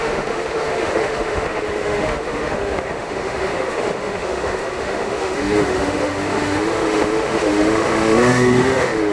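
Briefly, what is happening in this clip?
Can-Am X3 Turbo R side-by-side's turbocharged three-cylinder engine running under way, its note rising and falling with the throttle.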